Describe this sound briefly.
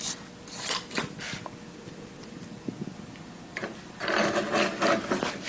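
Scraping, rubbing and clicking from a small aluminium bench vise and a steel tape measure being handled on a metal workbench.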